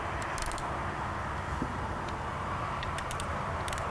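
Ratchet wrench clicking in three short runs of rapid clicks as the bolts of a transmission's input shaft retaining collar are run down, over a steady background hum.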